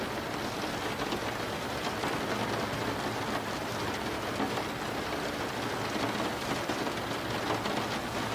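Steady rain falling, with a few louder drops ticking now and then.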